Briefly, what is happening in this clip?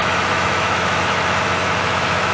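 KiHa 181 series diesel railcar's 12-cylinder DML30 diesel engines idling steadily while the train stands at the platform.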